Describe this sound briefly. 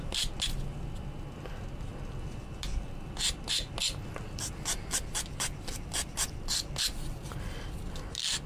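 A square sanding stick rubbing along the edge of a small wooden cut-out in quick, short strokes. The strokes come in irregular runs.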